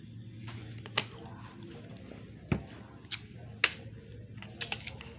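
A few sharp clicks and knocks of plastic objects being handled, with one heavier thump about two and a half seconds in, as a plastic drink bottle is set down and a plastic bowl is moved. A steady low hum runs underneath.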